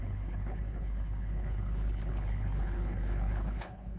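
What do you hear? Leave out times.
John Deere 325 skid steer's diesel engine running steadily as it works a hydraulic bale slicer, its sound changing abruptly several times.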